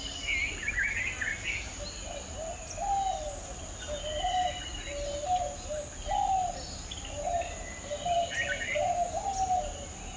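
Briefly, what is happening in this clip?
Wild birds calling in the tree canopy.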